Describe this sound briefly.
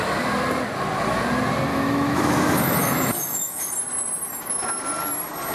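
Side-loader garbage truck's diesel engine running, with the hydraulic system whining steadily as the automated arm grabs and lifts a wheelie bin. The engine and whine rise in pitch several times as the arm works.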